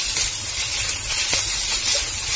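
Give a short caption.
Chopped onions with garlic and ginger paste frying in oil in a cast-iron pan, stirred with a steel spoon.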